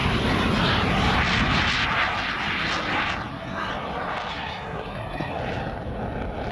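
Jet noise from a U.S. Navy T-45 Goshawk trainer's turbofan in flight: a steady rushing roar that swells about one and a half seconds in, then eases to an even level.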